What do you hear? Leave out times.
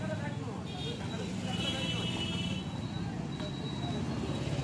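Street traffic on a busy town market road: motorcycles and rickshaws running past with a steady low rumble. Indistinct voices mix in, and short high-pitched beeps sound several times.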